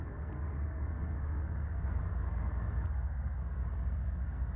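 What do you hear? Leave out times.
A Canadian Pacific GE ES44AC and a CEFX GE AC4400CW diesel locomotive passing at slow speed ahead of an autorack train, the engines running with a steady heavy rumble.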